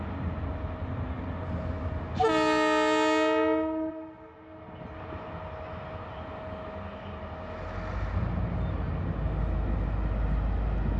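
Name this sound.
diesel locomotive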